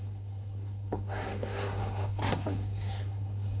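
Kitchen knife slicing crosswise through a halved leek on a chopping board: crisp cutting sounds with a few sharp knocks of the blade on the board, starting about a second in. A steady low hum runs underneath.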